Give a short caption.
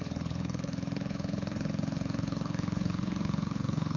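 The engine of a 1953 Country Squire garden tractor running steadily as the tractor is driven.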